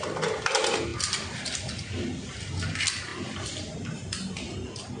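Scattered sharp clicks and rustling from gloved hands handling the outlet's wires and a wire stripper, over a low steady hum.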